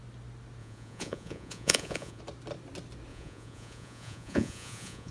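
Clicks and knocks of the tilt-out drawer on an Ikea Micke desk hutch being pushed and swung by hand, the loudest knock about two seconds in and a last one near the end. The drawer is stiff to work, which the owner puts down to it catching on a screw or being screwed in too tight.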